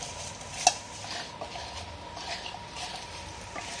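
A hand mixing masala- and flour-coated cauliflower florets in a stainless steel bowl: soft rustling and small clicks of the florets against the steel, with one sharp clink about a second in.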